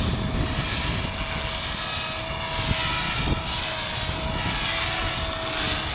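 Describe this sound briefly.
Align T-Rex 250 electric RC helicopter flying, its motor and rotor giving a steady whine, over heavy wind buffeting the microphone.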